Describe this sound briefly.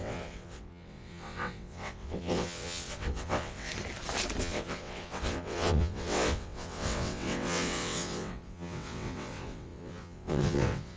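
Cardboard boxes from a case of trading-card boxes being handled, with scattered knocks and rustling.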